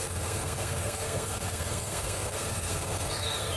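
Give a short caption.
Minced garlic sizzling in oil in a frying pan as it is stirred, with irregular clicks and knocks of a spatula against the pan over a steady hiss.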